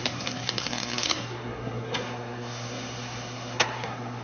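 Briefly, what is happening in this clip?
Electric welding on a steel shell.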